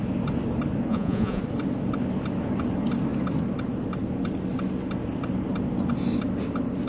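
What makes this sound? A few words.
car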